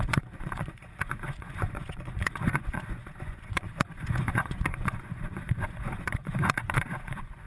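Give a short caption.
Mountain bike ridden fast over a rough dirt forest trail: a continual clatter of knocks and rattles from the bike and camera over the bumps, over a low rumble of tyre and wind noise.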